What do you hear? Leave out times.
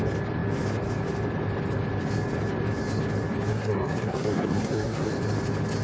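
A pilot boat's engines running steadily, heard on board: a constant low hum with a thin steady whine above it, over a hiss of wind and water.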